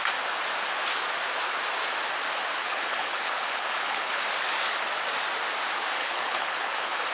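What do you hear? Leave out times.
Steady rushing of a nearby stream, with a few sharp knocks from digging in the soil.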